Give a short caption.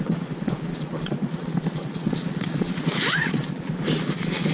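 Footsteps crunching over dry twigs and forest litter.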